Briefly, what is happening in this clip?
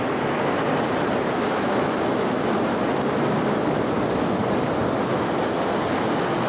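Recorded ocean surf: a steady wash of waves, the sound piece of a gallery installation.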